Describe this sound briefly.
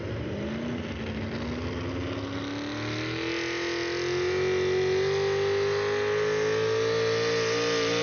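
Super Stock 4x4 pulling truck's engine revving up to full throttle on a pull.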